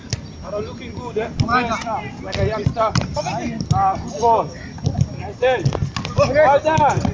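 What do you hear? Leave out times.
A football being kicked and caught over and over in goalkeeper drills: many sharp thuds at irregular intervals.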